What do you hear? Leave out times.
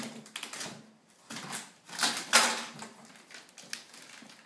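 Cardboard shipping box being opened with a knife: tape slicing and tearing, cardboard flaps and paper packing rustling.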